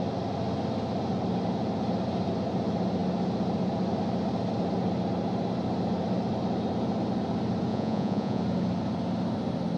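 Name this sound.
airplane engine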